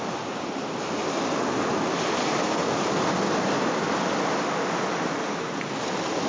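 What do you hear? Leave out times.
Ocean surf breaking and washing up a sandy beach.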